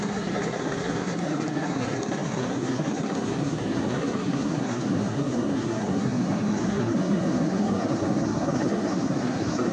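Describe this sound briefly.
Air-ambulance helicopter flying low overhead, its rotor and engines loud and steady throughout.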